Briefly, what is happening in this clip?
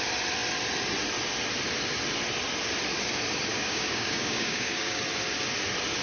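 Electric pressure washer running steadily, its water jet hissing as it sprays a motorcycle and the wet concrete beneath it, with a faint hum from the pump motor.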